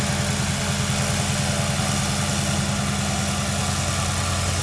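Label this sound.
aircraft engine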